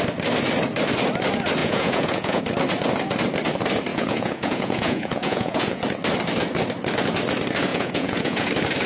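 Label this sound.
gunfire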